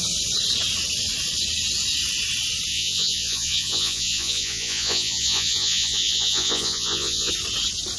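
Cicadas buzzing in the trees: a steady, high, hiss-like chorus that runs on without a break.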